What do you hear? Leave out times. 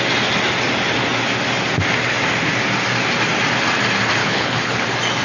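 OO gauge Hornby model trains running on the layout's track, a steady whir of small electric motors and wheels on the rails.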